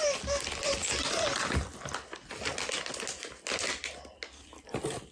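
Resealable plastic dog-treat pouch being opened and rummaged in by hand: quick crinkling and clicking rustles, thinning out over the last couple of seconds.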